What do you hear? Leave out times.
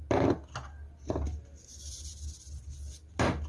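Kitchenware being handled, with about five sharp knocks and clicks.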